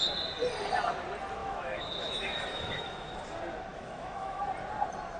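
Referee whistles in a large arena over the chatter of a crowd: long, steady blasts, one about one and a half seconds in and another starting near the end.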